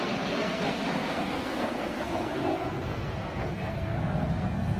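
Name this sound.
jet aircraft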